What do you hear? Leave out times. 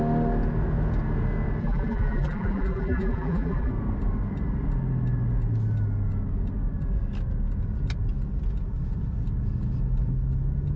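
Interior sound of a Porsche Cayman GT4 being driven, its 3.8-litre flat-six engine running over a steady rumble of tyre and road noise.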